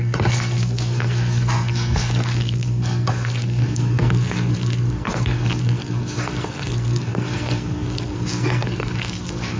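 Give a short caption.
A bare hand squishing and kneading seasoned raw pork pieces in a plastic container, with soft wet squelches and scattered light clicks against the container, over a steady low hum.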